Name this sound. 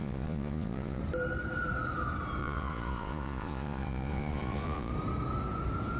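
siren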